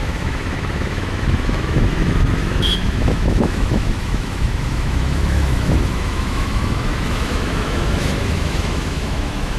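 Street traffic rumbling past, with wind buffeting the microphone. A short high chirp sounds about two and a half seconds in.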